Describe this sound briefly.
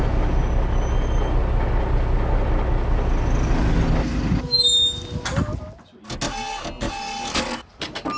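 A bus arriving.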